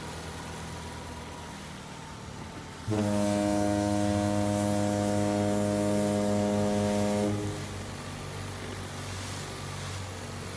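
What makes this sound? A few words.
ship horn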